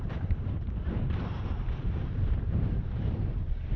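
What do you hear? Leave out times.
Wind buffeting a skier's body-mounted camera microphone at speed, with skis hissing and scraping over packed, chopped-up snow.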